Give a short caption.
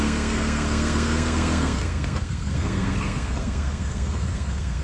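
ATV engine running under load.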